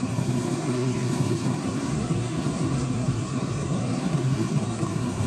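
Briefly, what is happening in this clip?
Enclosed bench polishing machine running with a steady whir and hiss, its spindle motor and extraction drawing air through the hood while a watch part is worked against the spinning wheel.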